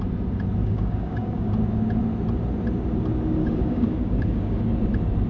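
Steady low rumble of a vehicle driving on a paved road, heard from inside the cab: engine and tyre noise.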